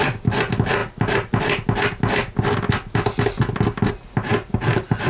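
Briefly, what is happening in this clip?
A chisel scraping the finish off a guitar's spruce top under the bridge, in short scratchy strokes.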